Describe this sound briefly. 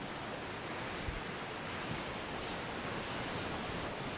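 Loud, steady rush of whitewater from a river rapid close around the paddleboard.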